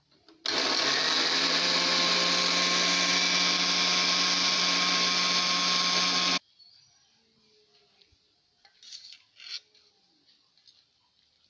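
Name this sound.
blender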